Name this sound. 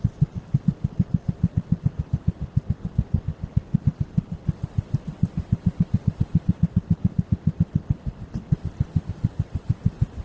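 hawk-eagle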